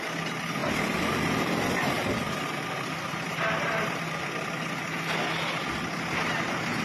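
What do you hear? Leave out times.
Heavy diesel engine of a backhoe loader working.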